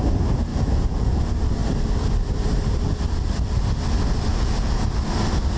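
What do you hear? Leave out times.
Bass boat's outboard motor running under way with a heavy wind rush over the microphone.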